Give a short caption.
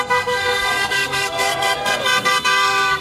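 Several car horns honking together in long held blasts over street traffic.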